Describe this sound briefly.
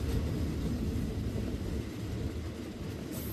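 Passenger carriage of a Thai ordinary train running on the rails, heard through an open window.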